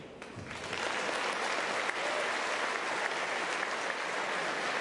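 Audience applauding in a large hall. The clapping swells about half a second in and then holds steady.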